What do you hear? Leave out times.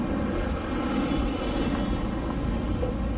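City street traffic: motorbikes and cars passing in a steady rumble, with faint voices in the background.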